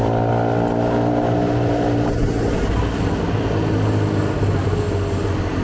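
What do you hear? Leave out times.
An engine running loudly, its pitch rising and falling over and over as it is revved up and eased off.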